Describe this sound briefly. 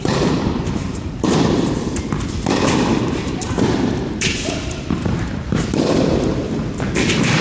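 Tennis rallies on an indoor hard court: repeated sharp hits of the ball off racquet strings and its bounces on the court, each ringing briefly in the echo of the enclosed hall.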